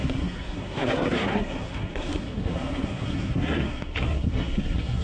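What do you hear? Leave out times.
Wind buffeting a GoPro's microphone while skiing downhill, with skis hissing and scraping through chopped-up snow.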